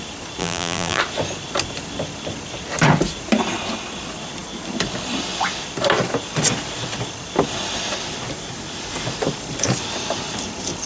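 Handling noise from the rigging of an Evinrude 225 V6 outboard: scattered clicks and knocks as cables, hoses and a rubber grommet are worked into the lower engine cowl, the loudest knock about three seconds in.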